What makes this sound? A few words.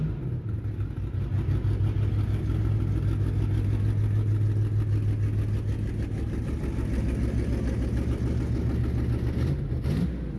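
car engine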